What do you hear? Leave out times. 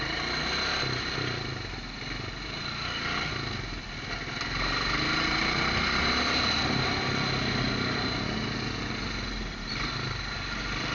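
Motorcycle engine running while riding through traffic, its pitch rising and falling a few times as the bike speeds up and slows, over a steady hum of road and tyre noise.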